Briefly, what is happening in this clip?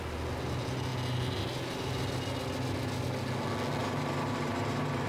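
Yamaha outboard motor running steadily as the bay boat moves at high-speed trolling pace, with the rush of wake water under a steady engine hum.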